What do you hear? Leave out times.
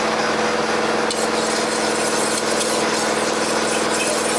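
A small engine runs steadily under everything, with a low even hum.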